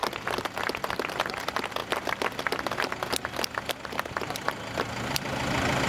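Scattered clapping from a small crowd, then about three-quarters of the way through a steady engine noise comes up and becomes the loudest sound, running evenly.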